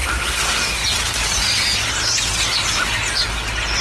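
A large flock of small birds roosting in a hedge, many chirping at once in a continuous chatter.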